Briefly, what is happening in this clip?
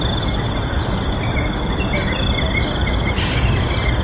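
Insects calling in a steady pulsing trill.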